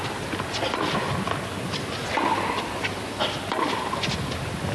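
Tennis rally: a ball struck back and forth with rackets, three sharp hits about a second and a half apart, with fainter clicks between them, over steady stadium background noise.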